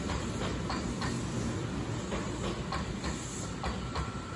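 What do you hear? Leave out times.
Kintetsu limited express electric train running past, with a steady rumble and its wheels clacking over rail joints.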